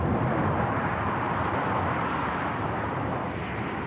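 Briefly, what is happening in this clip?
Continuous noise of cars and lorries driving at speed on a multi-lane autobahn, tyres and engines swelling and easing as vehicles pass.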